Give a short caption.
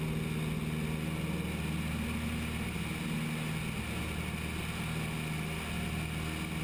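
Cessna 172's piston engine at takeoff power, steady through the takeoff roll and into the climb, mixed with wind noise from the wing-mounted camera.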